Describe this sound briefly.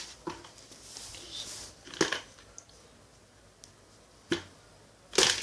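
Irregular knocks and clatter of a plastic bucket and plastic toys being handled and bumped on a carpet.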